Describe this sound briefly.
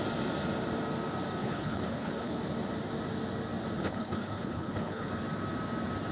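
Jet airliner's turbofan engines running at taxi power: a steady drone with a constant high whine over it.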